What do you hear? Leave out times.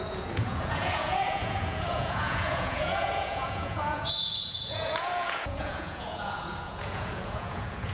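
Basketball game in a large echoing sports hall: a basketball bouncing on the wooden court amid players' shouts and onlookers' voices.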